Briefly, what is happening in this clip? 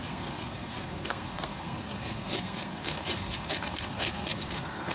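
Drawknife shaving a red oak bow stave: irregular short scraping strokes with crisp clicks as the blade bites into the wood.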